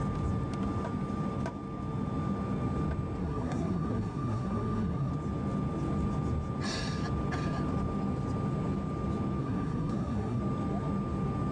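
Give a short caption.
Airbus A320 cabin noise while taxiing: the underwing jet engines at idle with a steady whine over a low rumble from the wheels and airframe.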